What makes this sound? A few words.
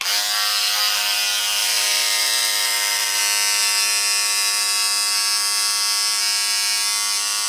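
electric toothbrush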